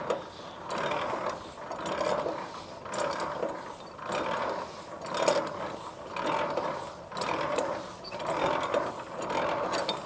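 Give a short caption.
Semi-trailer landing gear being hand-cranked up in high gear.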